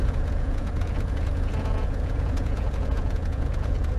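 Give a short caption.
Piper PA-28's piston engine and propeller heard from inside the cockpit, a steady low drone while the light aircraft rolls along the runway.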